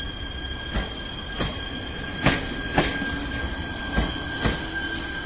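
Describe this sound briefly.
Electric passenger train pulling out through the station: its wheels clack irregularly over rail joints and points, over a steady high whine.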